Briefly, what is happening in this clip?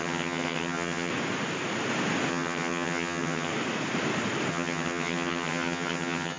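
Steady rushing of a river's flowing water, an even wash of noise with no breaks.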